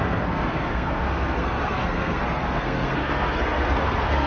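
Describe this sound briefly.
Street traffic noise.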